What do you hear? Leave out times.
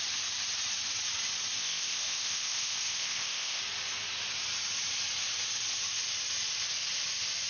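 CNC profile cutter's oxy-fuel torch cutting steel plate, a loud steady hiss of the cutting gas jet blowing through the kerf.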